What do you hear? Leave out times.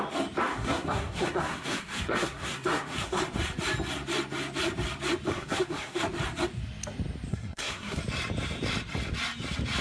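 Hand sawing with a wooden frame saw (bow saw).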